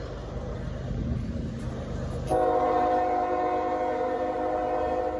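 Locomotive CN 3830, leading a grain train, rumbling low as it approaches; about two and a half seconds in, its air horn sounds one long, loud blast, a chord of several notes, held for about three seconds before cutting off near the end.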